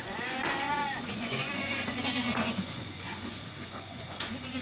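Totapuri goats bleating: a wavering bleat about a second in, another around two seconds, and a third starting near the end, with a couple of sharp knocks between them.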